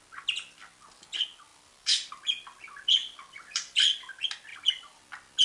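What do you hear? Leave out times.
Budgerigar warbling.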